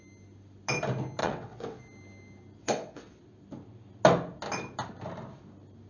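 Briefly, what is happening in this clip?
Small glass mineral-water bottles set one by one into a refrigerator's plastic door shelf: a series of sharp clinks and knocks as the bottles touch each other and the shelf.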